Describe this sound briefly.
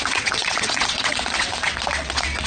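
Audience applauding with many hands clapping.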